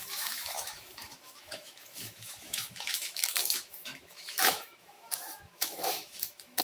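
Cardboard smartwatch box being handled: scattered rustles, rubs and light taps of fingers on the packaging, with one sharper knock a little under five seconds in.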